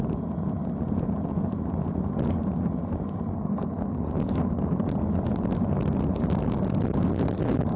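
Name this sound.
wind noise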